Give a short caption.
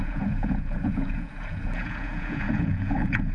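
Wind buffeting the microphone and water rushing and splashing along a rowed surf boat as it drives through breaking waves, with a few sudden sharp hits from oars and spray.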